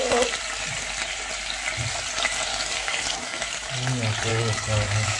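Chunks of raw meat sizzling in hot olive oil in a stainless steel pot: a steady frying hiss with a crackle of fine pops.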